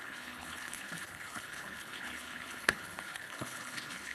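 Pomegranate sauce sizzling and bubbling in a pan of chicken thighs as a metal spoon scoops it up and bastes it over the meat. A few sharp clicks of the spoon against the pan sound over it, the loudest about three seconds in.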